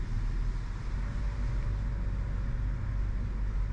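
Steady road noise inside the cabin of a moving Volkswagen Jetta TSI: a low rumble with a fainter hiss above it.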